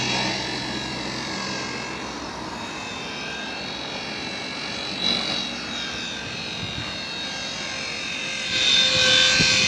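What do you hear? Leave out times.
Tiny electric RC airplane, built from salvaged mini RC helicopter parts, flying.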